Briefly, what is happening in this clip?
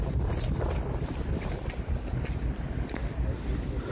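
Wind rumbling on the microphone outdoors, with a few faint footsteps on tarmac.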